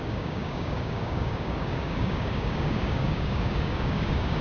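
Ocean surf washing steadily on the beach, an even rushing noise heaviest in the low end.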